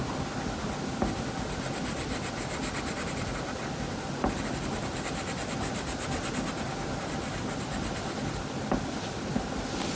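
Wax crayon scribbling on paper: faint, rapid scratchy back-and-forth strokes that come in stretches. There are three small clicks along the way and a brief rustle near the end.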